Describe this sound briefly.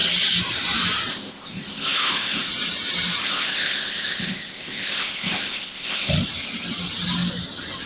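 Aerosol can of foaming multipurpose kitchen cleaner spraying in uneven hisses as the foam goes onto a stove top.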